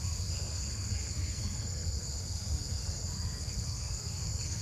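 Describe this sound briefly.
Steady high-pitched drone of insects in forest.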